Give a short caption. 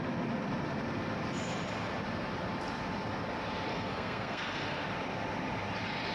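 Steady, loud mechanical rumble of forging-shop machinery around a fully hydraulic die forging hammer, with a few light clanks.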